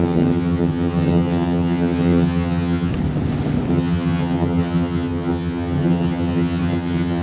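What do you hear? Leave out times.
Sea-Doo RXT personal watercraft running on open water, heard under heavy wind noise on the microphone and water rush.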